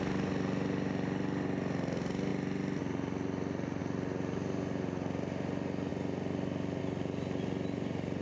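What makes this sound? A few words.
lawn mower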